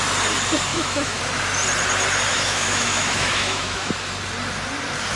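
Radio-controlled touring cars running at speed on an asphalt track, a steady high hiss of motors and tyres that drops off about three and a half seconds in as the cars move away.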